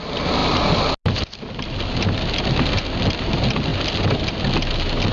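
Heavy rain hitting a moving car's windshield and roof, heard from inside the car as many small ticks over a steady hiss. It is preceded by about a second of rushing floodwater that cuts off abruptly.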